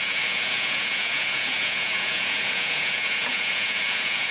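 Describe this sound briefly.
Large vertical band saw running and ripping through a timber slab: a steady hiss with a high-pitched whine from the blade.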